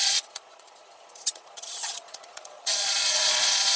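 Ryobi cordless drill with a masonry bit boring into a concrete slab, a steady grinding hiss with a faint motor whine. It stops about half a second in, leaving only a few small clicks, then starts drilling again a little under three seconds in.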